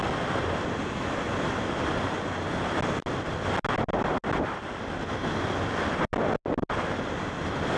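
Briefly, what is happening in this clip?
Wind rushing over an action camera's microphone during a fast ski descent, mixed with the hiss of skis sliding over groomed snow. The noise is steady, with several brief dropouts.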